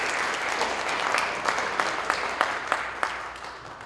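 Audience applauding, many hands with a few sharper single claps standing out, dying away near the end.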